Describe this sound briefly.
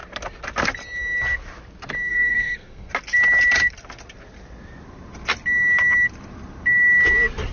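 Keys jangling and clicking at the ignition.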